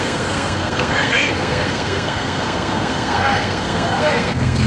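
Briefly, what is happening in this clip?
Street traffic noise.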